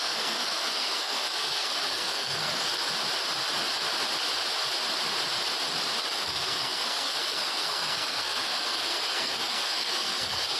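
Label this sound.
rain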